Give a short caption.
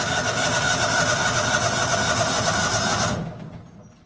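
Miller Bobcat 225 welder-generator's gasoline engine being cranked on its electric starter.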